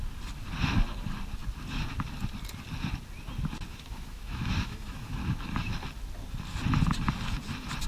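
Hollow knocks and rustles of hands and fly line working in a small plastic dinghy, coming in irregular bursts about every second or two, as line is stripped in on a hooked pike.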